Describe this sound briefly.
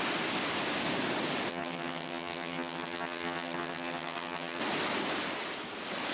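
Sea waves breaking on a beach.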